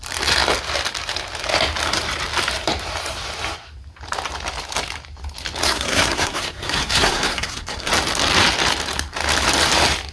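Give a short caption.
Clear LDPE plastic bag crinkling as it is handled and pulled off a boxed device, in two long spells with a short pause between.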